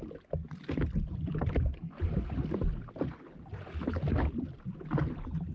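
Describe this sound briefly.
Small waves slapping and splashing against the hull of a jet ski in irregular bursts.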